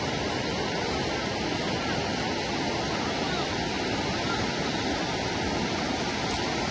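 Muddy flash-flood water rushing steadily, a continuous even rush of moving water.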